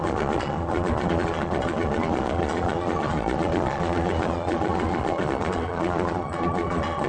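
Roller coaster train being hauled up the chain lift hill: the lift chain and anti-rollback ratchet clattering rapidly and steadily.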